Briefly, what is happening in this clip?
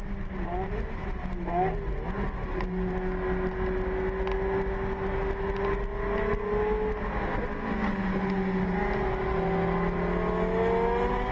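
Ferrari 430 GT3's V8 racing engine heard from inside the cockpit, pulling hard with its pitch climbing slowly.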